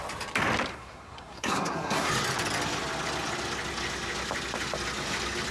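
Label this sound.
car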